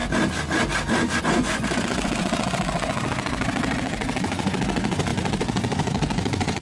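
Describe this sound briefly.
Hand saw cutting a sheet of 9 mm plywood.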